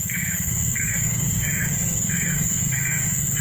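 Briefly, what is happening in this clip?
Insects calling.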